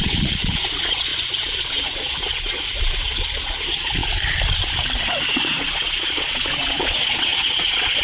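Water trickling and splashing steadily out of the yellow emitters of a black drip-irrigation lateral pipe into puddles on the soil.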